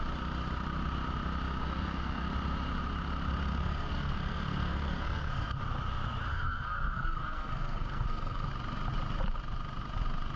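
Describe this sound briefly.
A 14 hp rental kart engine running steadily, with a few brief swells in level.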